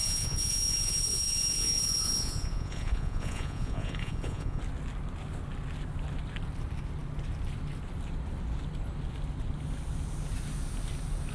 Train arrival and departure in winter.